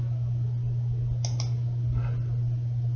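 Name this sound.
clicks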